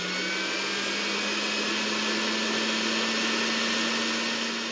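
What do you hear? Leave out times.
A household appliance's electric motor starting up.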